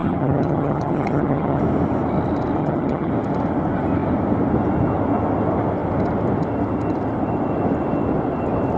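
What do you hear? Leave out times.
Steady, distant rumble of a double-stack intermodal freight train rolling past, with no distinct clanks or horn.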